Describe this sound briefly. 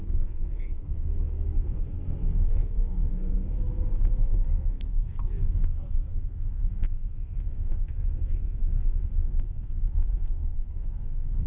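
Engine and road rumble of a moving road vehicle heard from inside.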